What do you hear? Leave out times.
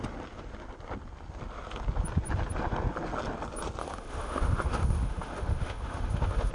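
Mountain bike descending a loose gravel and rock trail: tyres crunching over stones with frequent knocks and rattles as the bike hits bumps, and a low wind rumble on the camera microphone.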